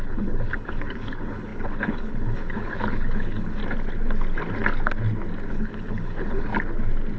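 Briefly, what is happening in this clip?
Sprint kayak under racing pace.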